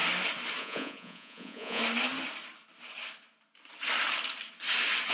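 Packing paper rustling and crinkling as hands dig through a cardboard box, in two stretches with a brief lull about three seconds in.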